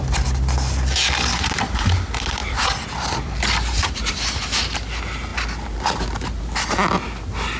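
Pages of a hardcover picture book being turned and handled: scattered paper rustles and soft scrapes, with a few sharper crinkles about one to two and a half seconds in.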